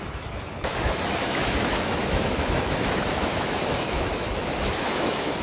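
Sea surf washing onto a sandy beach: a steady rush of waves that grows fuller and a little louder about a second in.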